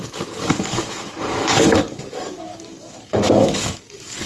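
Cardboard gift box and its packaging rustling and crinkling as they are handled and a Santa bowl is taken out, with two louder brief rustles about one and a half and three seconds in.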